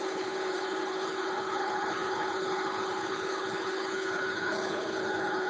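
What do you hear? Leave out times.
Vohl snowblower tractor's engine running steadily while the machine drives along, with a steady whine over the engine note.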